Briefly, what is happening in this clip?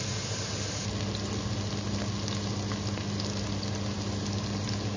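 Sliced onions and chicken pieces frying in oil in an aluminium pot: a steady sizzle that jumps up and down in level at several abrupt cuts.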